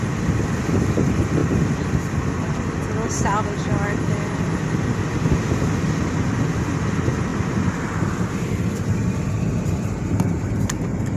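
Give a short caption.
Road noise heard from inside a moving car: a steady low rumble of tyres and engine.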